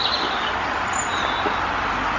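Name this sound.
songbird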